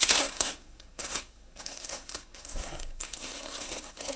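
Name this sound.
plastic wrap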